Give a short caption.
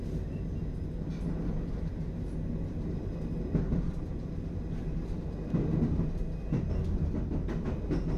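Train running on the rails, heard from inside the front car as it nears its terminal station.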